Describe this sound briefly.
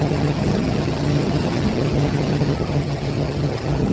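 Storm-driven surf breaking against a sea wall, mixed with strong wind gusting across the microphone.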